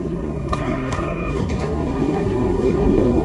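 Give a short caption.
Hankai Tramway car running along the track, heard from inside the car.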